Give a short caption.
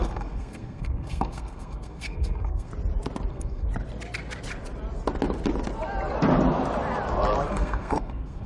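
Tennis balls struck by rackets and bouncing on a hard court during rallies, heard as sharp, irregular pocks.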